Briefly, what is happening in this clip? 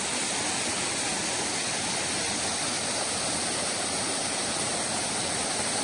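Steady rush of a waterfall and falling water, with low gusts of wind on the microphone now and then.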